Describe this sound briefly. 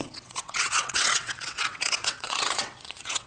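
A dog crunching and chewing hard rusk, a dense run of irregular crisp crunches.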